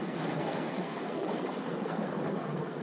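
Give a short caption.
Small waves breaking and washing up over a sandy beach.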